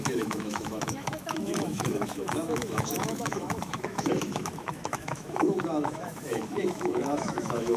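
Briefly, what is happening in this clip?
Hooves of thoroughbred racehorses clip-clopping as the horses are led past at a walk, many irregular hoof strikes overlapping.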